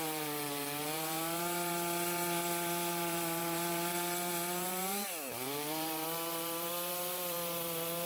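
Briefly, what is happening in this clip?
Farmertec Holzfforma G660 two-stroke chainsaw at full throttle, its 36-inch bar buried in a cut through a dry hardwood log, the engine note sagging briefly a few times under the load.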